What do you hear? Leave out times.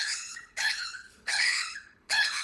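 Chihuahua puppy howling.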